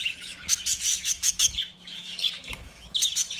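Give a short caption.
A flock of budgerigars calling all at once, a dense, continuous chatter of rapid high chirps, warbles and squawks over one another with no pauses.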